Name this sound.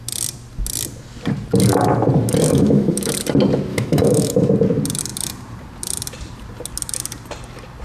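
carburetor parts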